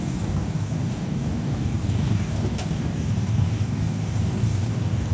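Steady road traffic of small motorcycles and a car passing close by, a continuous engine and tyre rumble, with a single short sharp tick nearly 3 seconds in.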